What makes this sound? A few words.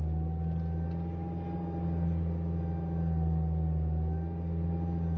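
car engine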